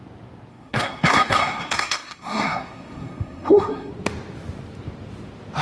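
A loaded barbell with iron plates clicking and clanking on a bench press as a lifter presses it, with forceful breaths on the lift. The loudest sound, a short clank with a brief ring, comes a little past halfway.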